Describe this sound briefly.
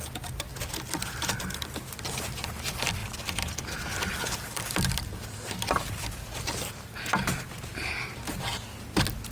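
Handling noise of twine being wrapped and knotted around a stake and log wall: irregular small clicks, rustles and knocks from the plastic spool, gloved hands and clothing against the bark.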